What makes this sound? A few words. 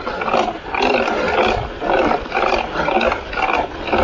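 breathing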